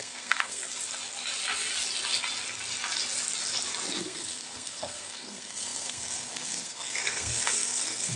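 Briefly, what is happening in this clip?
Pumpkin slices sizzling and crackling as they fry in mustard oil.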